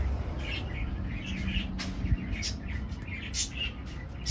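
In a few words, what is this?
bird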